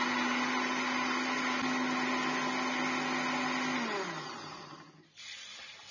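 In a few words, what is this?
blender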